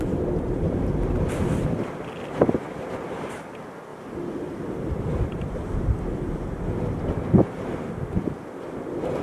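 Strong wind rushing and buffeting the microphone as a steady noise, with a couple of faint knocks.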